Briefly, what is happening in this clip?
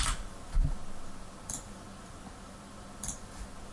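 Computer mouse and keyboard clicks: scattered light clicks and keystrokes while selecting and linking text in an editor.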